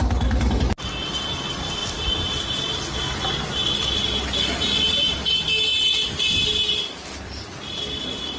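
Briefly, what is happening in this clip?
Royal Enfield Bullet's single-cylinder engine running at idle.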